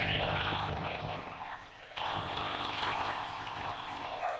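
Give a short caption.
Industrial wood chipper running and chipping wood: a loud, dense rushing clatter over a steady machine hum.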